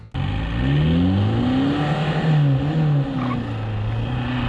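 VW T3 Joker camper van with a swapped VP 110 engine and an oversized turbo, accelerating: the engine note rises, drops at a gear change about two seconds in, climbs briefly again, then runs on fairly steadily. Wind rushes past the microphone.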